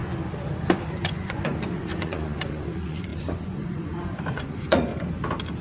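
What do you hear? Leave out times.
Irregular metal clicks and taps from a socket wrench working on a car alternator's mounting and terminal nuts, as the newly fitted alternator is tightened down.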